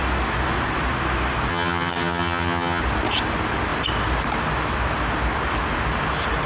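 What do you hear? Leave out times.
Tennis rally.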